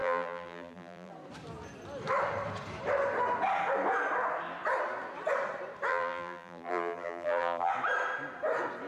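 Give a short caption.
Dogs barking and yipping over and over in long bouts.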